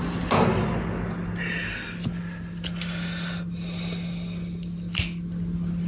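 A sharp metallic clink about half a second in, as a steel washer parted off on a metal lathe drops free, over a steady low hum. A few light ticks follow, then another sharp click near the end.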